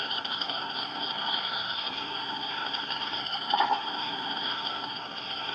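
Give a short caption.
A faint, continuous chorus of high, wavering animal calls. Four short, lower calls stand out from it.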